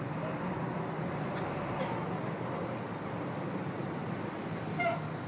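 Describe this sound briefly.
Steady noise of busy city road traffic, with cars, buses and trucks passing on a multi-lane avenue.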